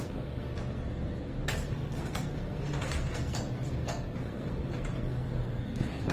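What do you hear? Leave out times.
Scattered keystrokes on a computer keyboard as code is typed, over a low steady hum.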